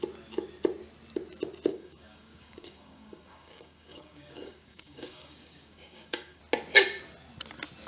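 Kitchen knife cutting through a flathead fillet onto a plastic cutting board, trimming out the rib cage: a run of short, dull knocks as the blade meets the board, with a louder, sharper scrape about six and a half seconds in.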